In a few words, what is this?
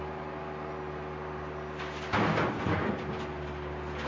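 concrete rubble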